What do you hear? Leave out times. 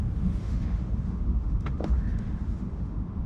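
Low rumbling handling and movement noise from a person shifting about in a muddy, waterlogged trench.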